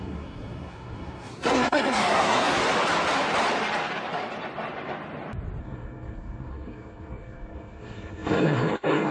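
Thunder from close lightning strikes: a sudden loud crack about one and a half seconds in that carries on as a long rumble, then after a cut another sudden loud crack near the end. Before the first there is low, steady rumbling noise of wind and surf.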